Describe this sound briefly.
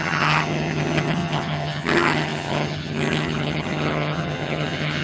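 Several 230 cc motocross bikes racing on a dirt track, their engines revving up and down over and over.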